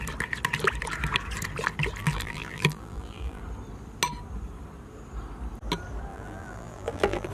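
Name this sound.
spoon stirring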